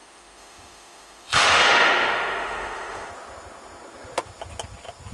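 A single rifle shot from about 150 m away, just under one and a half seconds in, its report echoing through the forest and fading over a couple of seconds. A few faint clicks follow.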